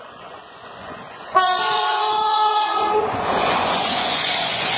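CrossCountry Class 220 Voyager diesel train sounding its two-tone horn, both notes together, for about a second and a half, then passing through at speed with a loud steady rushing of wheels and air.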